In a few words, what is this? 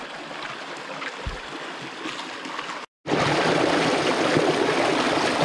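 creek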